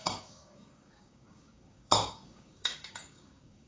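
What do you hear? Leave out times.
Metal spoon clinking against stainless steel bowls while stirring food: a scattering of sharp taps.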